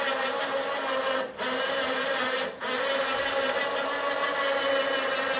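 Winch motor on a small trailer-mounted crane running with a steady whine as it hoists a sawmill head. It cuts out briefly twice, near one and a half and two and a half seconds in, then runs on.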